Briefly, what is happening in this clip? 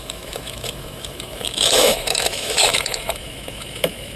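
Rustling and clattering of gear being handled.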